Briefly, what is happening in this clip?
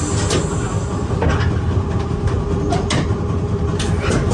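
Inside a heritage tram standing still.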